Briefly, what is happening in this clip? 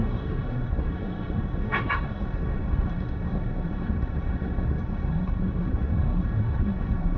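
Steady low engine and road rumble heard from inside a moving long-distance bus.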